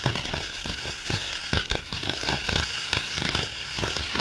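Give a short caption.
Fireworks display.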